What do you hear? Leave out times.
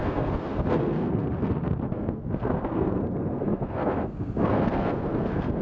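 Wind buffeting the microphone of a camera held outside a moving car, a loud, uneven rumble over the car's road noise.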